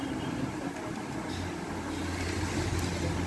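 A steady low mechanical rumble, with a deeper steady hum setting in about halfway through.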